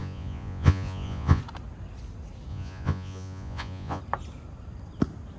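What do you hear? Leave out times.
Basketballs bouncing on a court.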